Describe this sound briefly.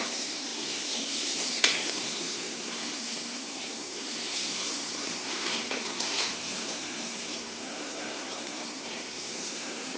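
Hands kneading and rubbing a person's oiled skin during a deep tissue massage: soft, steady skin-on-skin friction with a few small slick clicks.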